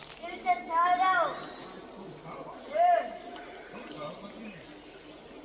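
Indistinct voice sounds: two short pitched calls, one about half a second in and one about two and a half seconds in, over a steady background hiss.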